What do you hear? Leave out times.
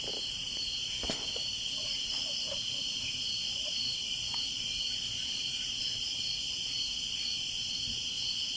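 Night insects, crickets among them, chirping in a steady high-pitched chorus, with a few faint knocks scattered through it.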